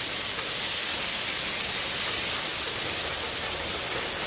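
Shredded hash browns sizzling on the hot steel flat top of a Blackstone Tailgater griddle: a steady, even hiss.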